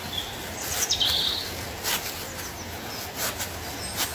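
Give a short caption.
Wild birds chirping and singing in woodland over a steady outdoor hiss, with a few sharp clicks or knocks in between.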